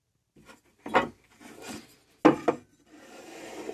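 A metal speed square being handled against a tabletop: two sharp clacks as it is set down or knocked into place, with scraping between them and a longer sliding rub near the end as it is pushed along the surface.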